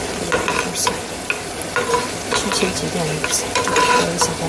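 Pine nuts frying in oil in a non-stick pan, stirred with a slotted metal spoon: a faint sizzle with irregular clicks and scrapes of the spoon against the pan.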